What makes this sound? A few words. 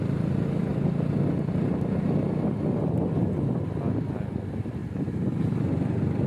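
motorcycle engine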